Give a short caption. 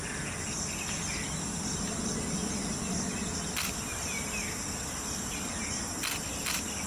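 Outdoor nature ambience: assorted bird calls and chirps over a steady high-pitched insect drone, with a few sharp clicks scattered through it.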